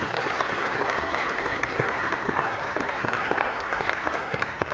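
Congregation applauding, many hands clapping together; the applause holds steady and begins to die down near the end.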